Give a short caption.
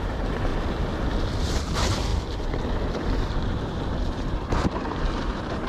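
A full-suspension mountain bike ridden at speed on a gravel and dirt trail: tyres crunching and the bike rattling over bumps, with heavy wind rumble on the microphone.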